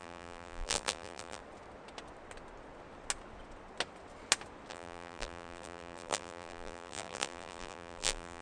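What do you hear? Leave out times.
Wood campfire crackling, with sharp irregular pops over a faint steady hiss.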